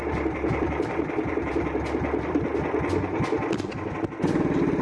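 Small engine of a motorised outrigger fishing boat running steadily under way, pulsing evenly; it grows louder about four seconds in.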